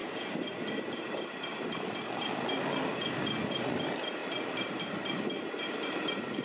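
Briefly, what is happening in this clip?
Level crossing warning bells ringing rapidly and steadily while an electric suburban train passes over the crossing.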